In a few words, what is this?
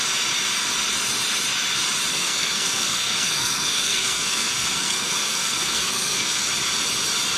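gas torch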